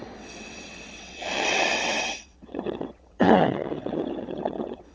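Commercial diver breathing through the demand regulator of his diving gear: two loud breaths of rushing air, about one and a half seconds in and again about three and a half seconds in, over a steady low hiss.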